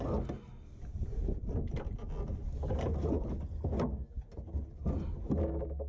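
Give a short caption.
The Honda Element's stock plastic fuel tank, still about half full of fuel, being worked down from under the car: irregular knocks, scrapes and rubbing of the tank against the underbody and the pavers, with the fuel sloshing inside.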